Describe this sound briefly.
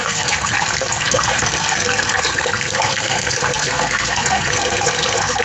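Fountain water pouring into a koi pond, splashing and trickling steadily with a dense crackle of small splashes.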